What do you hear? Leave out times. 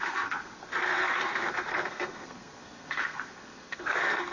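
Ice cubes clattering and rattling.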